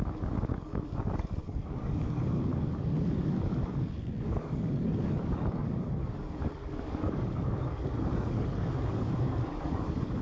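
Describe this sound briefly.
Mountain bike being ridden fast down dirt singletrack: a steady low rumble of wind buffeting the rider's camera microphone, mixed with knobby tyres rolling on dirt and the bike rattling over roots and rocks.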